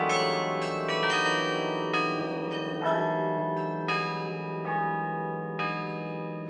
Le Quesnoy - Carillon
Maitre Carillonneur : Mr Charles Dairay